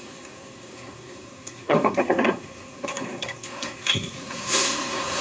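Wheat grain pouring from a sack into the sheet-metal hopper of a small flour mill, a rushing hiss lasting about a second and a half near the end. Before it comes a quick cluster of knocks and clatters from the sack being handled, and one sharp knock closes it.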